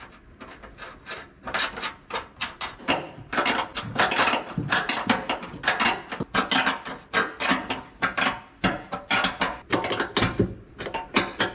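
Fast metallic clicking in irregular runs, like a ratchet wrench, as bolts are fastened through the steel bracket that holds the coolant expansion tank.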